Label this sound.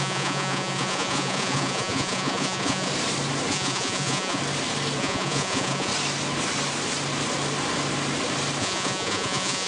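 fire hose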